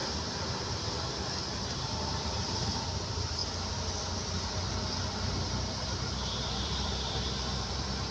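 Auto rickshaw under way: its small engine running under a steady rumble of road and wind noise.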